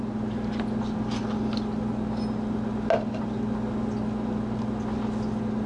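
An axe and its snap-fastened leather sheath being handled, with faint small ticks and one sharp click about three seconds in. A steady low hum underneath.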